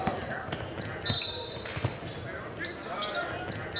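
A basketball being dribbled on a hardwood gym floor, bouncing several times at an uneven pace, with a short high squeak about a second in. The sound rings in the large gym.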